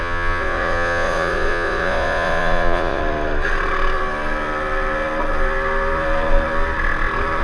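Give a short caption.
Kundo KRD 70 dirt bike's 70cc engine with a new Stage6 exhaust, running under way.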